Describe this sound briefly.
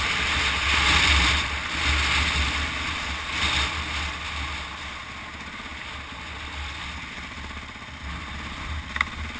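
KTM 400 EXC enduro bike's single-cylinder four-stroke engine running on the move, its revs rising and falling as the throttle is worked.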